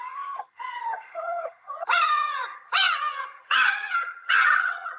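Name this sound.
puppy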